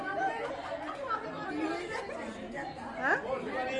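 Chatter: several people talking close by at once, voices overlapping.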